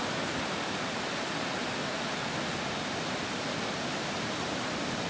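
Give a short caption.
Steady hiss of surf washing on the shore, even and unbroken throughout.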